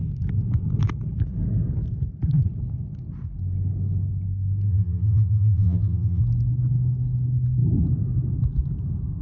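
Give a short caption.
Underwater sound picked up by a submerged camera.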